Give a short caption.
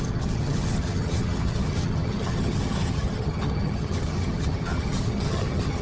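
Steady low mechanical hum with a few thin steady tones above it, and occasional faint clicks.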